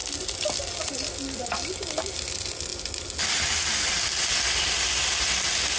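Sliced onions sizzling and crackling in a frying pan on a portable gas camping stove as a wooden spoon stirs them. About three and a half seconds in, the sizzle turns louder and steadier as chicken fries with the onions, then cuts off suddenly near the end.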